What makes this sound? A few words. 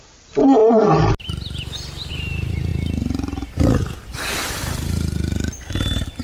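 big cat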